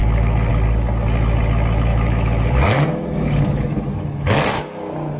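Dodge Charger Scat Pack's 6.4-litre 392 HEMI V8 exhaust through Dynomax Race Bullet mufflers, idling steadily, then revved briefly twice, about two and a half seconds in and again about four and a half seconds in, falling back to idle.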